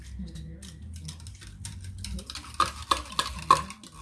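Metal utensil stirring broth inside an emptied tin soup can, scraping and clinking against the can, with a few louder clinks about two and a half seconds in.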